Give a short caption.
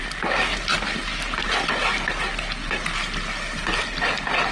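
Scrambled eggs sizzling in a frying pan on a portable gas camp stove while a metal ladle stirs and scrapes them, with repeated clicks of the ladle against the pan.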